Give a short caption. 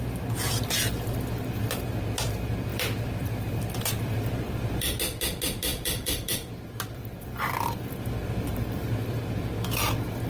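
Metal spoon scraping thick canned chili out of a tin can into a stainless steel pot, with scattered clinks of spoon against can and pot.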